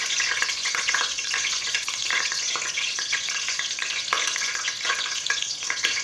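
Hot sunflower oil sizzling with cinnamon sticks and cloves in a stainless steel pot: a steady frying hiss with many small crackles and pops, caused by water in the oil.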